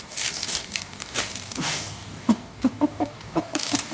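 Cellophane-wrapped magazines rustling faintly as they are handled, then a woman's short, staccato chuckle: a quick run of clipped laughing pulses in the second half.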